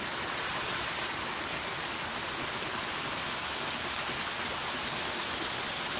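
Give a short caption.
A small stream splashing down a rocky cascade into a pool: a steady rush of falling water.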